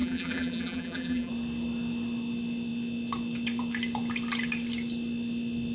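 Carrot juice dripping and trickling from strained pulp in a fine-mesh sieve into a plastic measuring jug: faint scattered drips and small ticks over a steady low hum.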